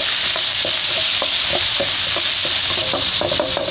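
Diced chicken breast sizzling in hot oil in a frying pan while a wooden spatula stirs and scrapes it, about three or four strokes a second, with a few sharper knocks near the end.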